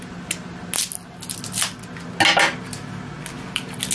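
Plastic wrapping on an ink cartridge crinkling and tearing as it is unwrapped by hand, with a few snips and clicks and one louder rustle about two and a half seconds in, over a faint steady low hum.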